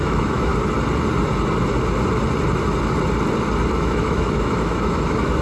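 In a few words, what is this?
diesel railcar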